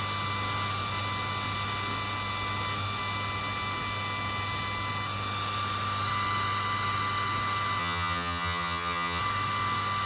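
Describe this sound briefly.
Diode laser engraver at work: the air-assist pump's steady hum and rush of air under the whine of the stepper motors driving the laser head.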